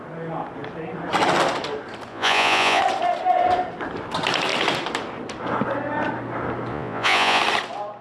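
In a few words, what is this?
airsoft gun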